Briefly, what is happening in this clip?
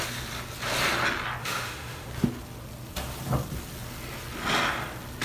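Hands sloshing and swishing through foamy bath water in a tub, in a series of short wet swells.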